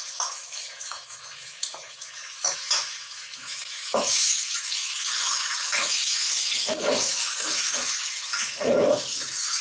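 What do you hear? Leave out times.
Spiced masala and fried bitter-gourd (karela) peels sizzling in oil in an aluminium pot, with sharp clicks and scrapes of a spoon and a metal spatula against the metal as the masala is scraped in and stirred.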